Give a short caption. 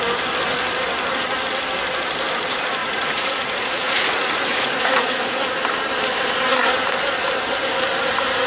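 Honeybees buzzing at the entrance of a wooden hive: a steady drone with individual bees gliding up and down in pitch as they fly past, and a few short crackles. The hive has just been moved to a new site, and the bees are making orientation flights, hovering back and forth in front of it.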